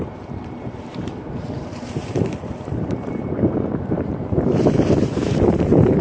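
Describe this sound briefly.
Wind buffeting the phone's microphone.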